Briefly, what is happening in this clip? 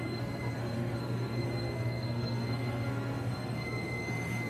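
Steady low hum and din of a large indoor exhibition hall, with a thin high whine held throughout.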